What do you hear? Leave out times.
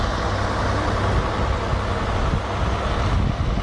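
Heavy diesel engines of a hot-in-place asphalt recycling and paving train running steadily.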